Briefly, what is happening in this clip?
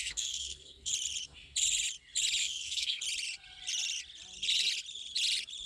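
A flock of budgerigars chattering.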